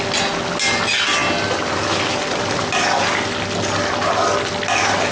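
A steel ladle stirring and scraping through thick curry gravy in a metal kadai, in several irregular strokes, over the steady bubbling sizzle of the gravy simmering on the stove.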